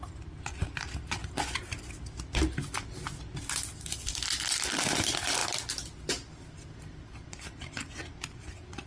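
Upper Deck hockey card pack wrapper torn open, a crinkling rip lasting about two seconds midway through, with soft clicks of cards being handled before it.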